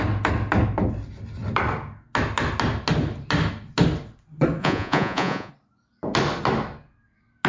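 Steel claw hammer striking the softwood timber of a door lining, in quick runs of blows several a second with short pauses between runs.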